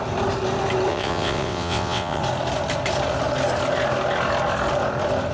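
An engine running steadily at a low idle-like hum, with a few light clicks and taps over it.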